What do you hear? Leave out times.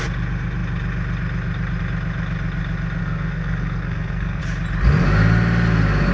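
A 1980 GMC Brigadier dump truck's Detroit Diesel 6V92 two-stroke V6, heard inside the cab with the engine cover off. It idles steadily.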